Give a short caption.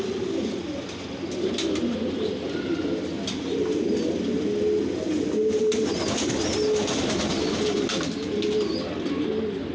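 Many domestic fancy pigeons cooing at once in a loft, a continuous overlapping chorus of low coos.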